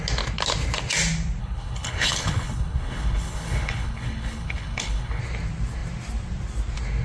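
A few sharp clicks and taps from a pistol and its rail-mounted holster attachment being handled, the loudest about half a second in, followed by scattered softer clicks.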